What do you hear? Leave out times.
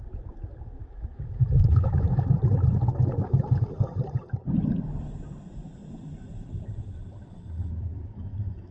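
Scuba diver breathing through a regulator underwater.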